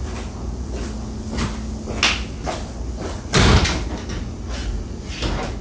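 A few soft footsteps, then about three and a half seconds in a loud clunk as a glass-paned French door is unlatched and pulled open.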